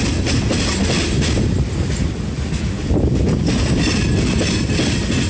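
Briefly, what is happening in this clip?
Long freight train of open-top hopper cars rolling past close by: a steady, loud rumble of wheels on rail.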